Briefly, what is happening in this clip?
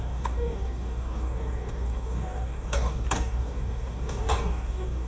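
Metal spatula stirring a coconut milk curry with tofu in a wok, giving about nine sharp, irregularly spaced taps against the pan over a faint sizzle of the simmering sauce.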